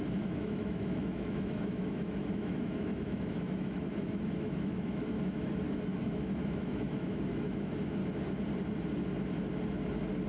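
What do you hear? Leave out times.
Boeing 737-800's CFM56 turbofan engines and the rumble of its wheels on the runway, heard from inside the cabin as the jet turns onto the runway and accelerates on its takeoff roll.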